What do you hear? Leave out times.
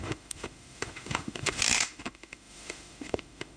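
Handling noise from a smartphone being moved about and gripped: scattered clicks and rustling.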